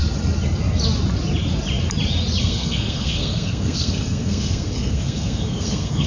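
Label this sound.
outdoor ambience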